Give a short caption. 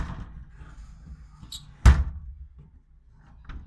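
A door or lid inside a horse float's living compartment being handled: two loud knocks.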